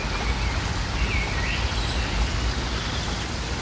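Steady outdoor ambience: a low rumble with an even hiss, and a few faint bird chirps about a second in.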